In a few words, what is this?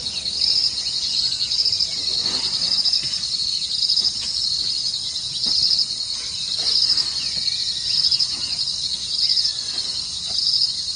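crickets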